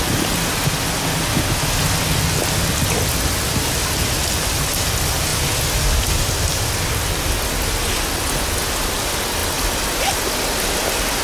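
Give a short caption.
Steady rain falling.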